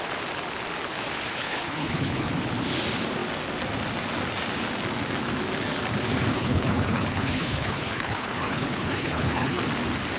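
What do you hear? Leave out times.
Heavy rain falling steadily on roofs, concrete and floodwater.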